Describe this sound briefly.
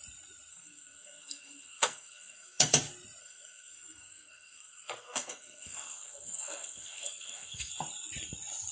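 Wooden spatula in a non-stick pan: a few sharp knocks against the pan.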